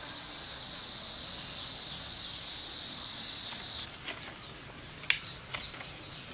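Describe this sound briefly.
Insects calling outdoors.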